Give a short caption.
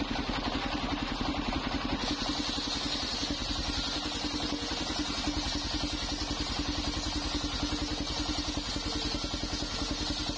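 Belt-driven circular saw on a mobile sawmill rig, its stationary engine running steadily while the blade spins and cuts old coconut wood.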